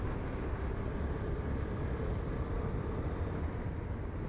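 Steady wind rush and engine drone from a BMW G310GS motorcycle with its single-cylinder engine, riding at a constant pace on a paved road, heard from the rider's camera.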